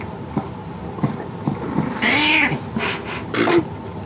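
Bengal cat giving one short meow that rises and falls about two seconds in, followed by a few short breathy sounds.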